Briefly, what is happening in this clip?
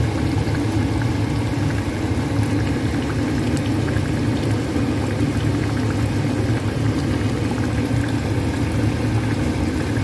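Spring rolls deep-frying in hot oil: a steady sizzle and bubbling.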